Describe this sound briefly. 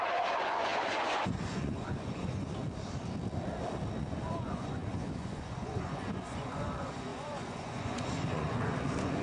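Military jet engines: a jet passes, its roar dropping in pitch as it goes by. After an abrupt cut comes a steady high-pitched jet whine.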